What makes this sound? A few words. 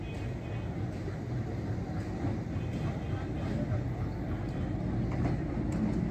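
diesel locomotive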